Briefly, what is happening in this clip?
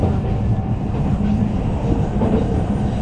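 A train running on the rails with a steady rumble and scattered faint clicks, heard from on board.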